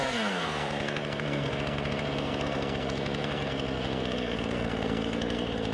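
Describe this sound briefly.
Husqvarna two-stroke chainsaw revved up and let fall back again and again.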